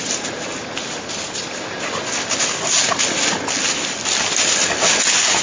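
Footsteps rustling and crunching through dry, matted grass: a quick string of soft crackles that comes thicker and louder from about halfway through.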